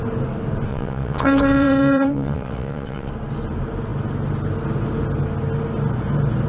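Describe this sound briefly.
Steady engine and road drone heard inside a truck's cab in slow traffic.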